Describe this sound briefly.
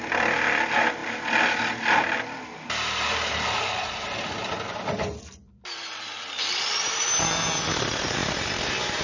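Sawzall reciprocating saw cutting through the sheet-steel floorpan and floor channel of a Mazda Miata. It runs steadily.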